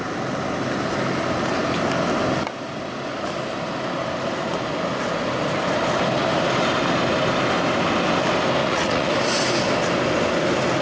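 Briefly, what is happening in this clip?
Heavy diesel semi-truck engine idling.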